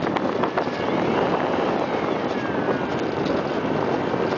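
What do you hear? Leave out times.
Onboard sound of a Parkzone T-28 RC plane in flight: heavy wind rush over the camera microphone with the whine of its brushless electric motor (Hobbyking MTN on 4S), the whine gliding up and down with throttle.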